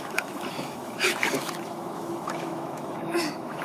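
A child climbing up inside a plastic tube slide from the pool: a few short knocks and splashes as wet hands and knees meet the plastic, over a steady wash of water noise.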